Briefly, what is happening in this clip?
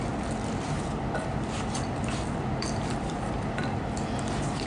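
Hands kneading bread dough with chopped walnuts in a glass mixing bowl: faint, scattered clicks and taps against the glass over a steady low hum.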